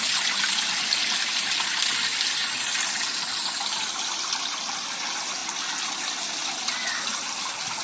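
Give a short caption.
Water falling and splashing steadily into a garden pond.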